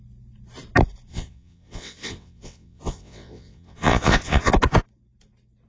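Handling noise from a phone held in the hand: scattered scrapes and knocks on the microphone, with a quick run of louder sounds about three and a half seconds in, after which the sound cuts out completely.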